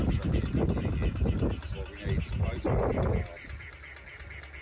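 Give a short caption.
A 12 V Whale Gulper diaphragm waste pump running steadily, drawing toilet waste from a narrowboat's holding tank into a drum.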